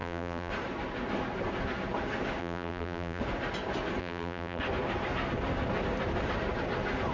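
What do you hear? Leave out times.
Durango and Silverton narrow-gauge passenger train running along the track, heard from aboard a coach: a steady rumble from the wheels and running gear with many small rail clicks throughout.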